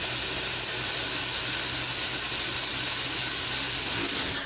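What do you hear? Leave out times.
AC Delco 12-volt 3/8-inch cordless ratchet with a brushed motor running steadily at full speed, spinning nuts down bolts.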